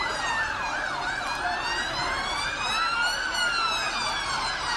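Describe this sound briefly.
Police vehicle sirens, more than one at once.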